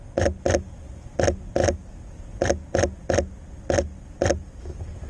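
Sony A7 III camera shutter firing nine times in an uneven run, some shots in quick pairs.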